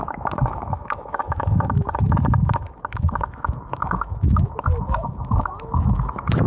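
Uneven low rumbles, a few every couple of seconds, with scattered crackles and clicks: shallow sea water sloshing, and wind buffeting the microphone.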